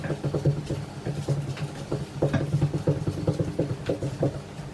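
Pointe shoes tapping rapidly and lightly on a tabletop as a dancer takes quick small steps on pointe, several irregular taps a second.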